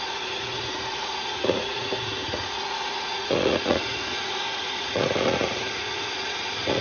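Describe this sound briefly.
Electric hand mixer running steadily, its twin beaters churning a thick flour, egg-yolk and butter batter in a bowl as milk is poured in. There are a few brief louder stretches as the beaters work through the batter.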